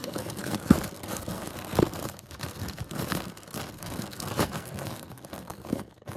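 Thin plastic packaging bag crinkling and rustling as it is handled and opened, with many sharp crackles.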